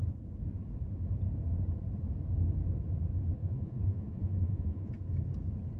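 Low, steady rumble of a car's engine and road noise heard from inside the cabin while moving slowly in heavy traffic, with a couple of faint clicks about four and a half seconds in.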